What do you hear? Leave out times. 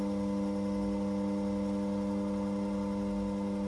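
Electric drive of a UWM WP 500 T welding positioner running as its table tilts: a steady electric hum made of several evenly spaced tones.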